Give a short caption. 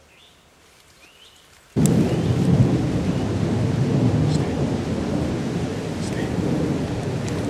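Wind buffeting the microphone.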